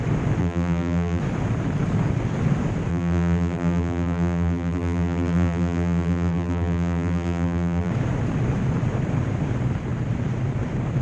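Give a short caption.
Vehicle running steadily at road speed, with wind noise on the microphone.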